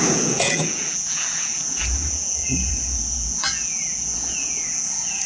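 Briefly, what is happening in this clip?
Insects buzzing in a steady high chorus throughout.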